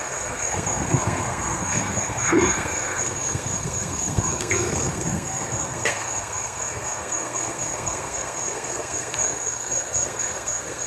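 Insect trilling steadily in rapid, evenly spaced high-pitched pulses, faint, over a low rumble, with a soft knock about two and a half seconds in.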